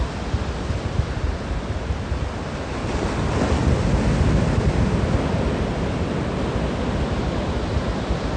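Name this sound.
ocean waves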